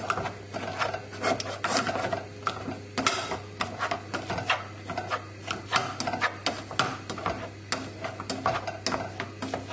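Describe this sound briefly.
Wire potato masher pounding and scraping boiled potatoes in a saucepan.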